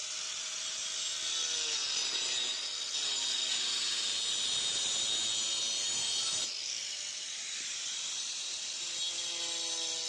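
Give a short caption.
Angle grinder fitted with a wood-cutting disc running and cutting through wooden boards, several cuts one after another. The motor's pitch sags as the disc bites into the wood and recovers between cuts, over a steady hissing of the disc in the wood.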